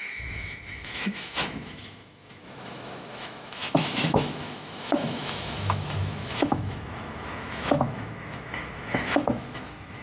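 Chinese cleaver slicing smoked cured pork on a tree-stump chopping block. The blade knocks sharply into the wood at the end of each slice, at irregular intervals of roughly one a second from about three and a half seconds in, after a few softer cuts.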